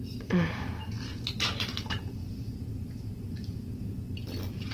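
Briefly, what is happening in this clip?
Someone swigging straight from a bottle.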